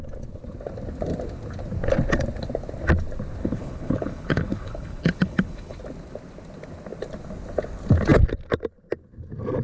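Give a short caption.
Water splashing and sloshing close to the microphone, with many scattered sharp knocks and clicks.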